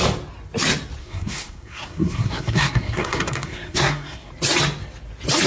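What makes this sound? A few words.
dog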